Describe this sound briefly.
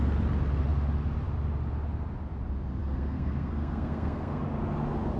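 Heavy tractor-trailers driving past close by, diesel engines running with heavy tyre and road noise.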